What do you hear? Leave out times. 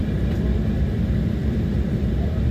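Steady airliner cabin noise: a loud, even rumble of engines and airflow heard from inside the cabin.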